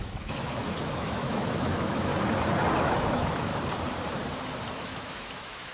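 Rain: a steady hiss that grows louder just under half a second in, swells to its loudest around the middle, then slowly fades.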